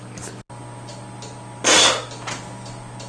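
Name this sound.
breath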